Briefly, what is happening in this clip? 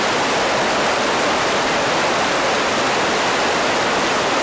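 Big Thompson River rapids, water rushing steadily over boulders.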